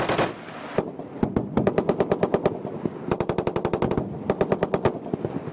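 Machine guns firing bursts of automatic fire: about five bursts of rapid, evenly spaced shots with short pauses between them, and a single shot about a second in.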